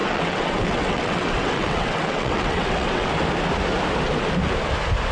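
Mountain creek flowing over rocks: a steady rush of running water.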